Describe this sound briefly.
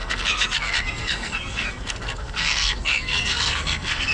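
A flock of gulls calling over water, many harsh overlapping cries at once.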